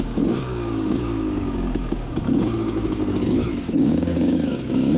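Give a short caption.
Kawasaki KX125's 125 cc single-cylinder two-stroke engine being ridden hard, its pitch repeatedly climbing and falling with the throttle and gear changes.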